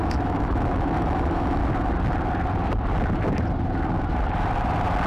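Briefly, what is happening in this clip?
Motorcycle engine running during a ride, mixed with loud, steady wind rushing over the microphone.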